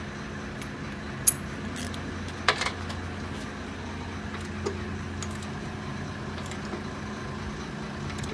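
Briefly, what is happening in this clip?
Scattered metallic clicks and clinks of hand tools, a ratchet and torque wrench working on a motorcycle's front axle fasteners.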